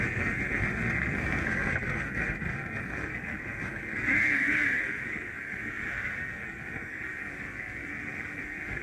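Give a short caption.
BMW GS boxer-twin motorcycle riding along a road, its engine and wind noise running steadily.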